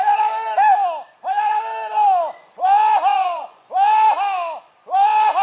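A high-pitched cry repeated over and over, about seven times, roughly once a second, each cry arching in pitch with a wobble in the middle.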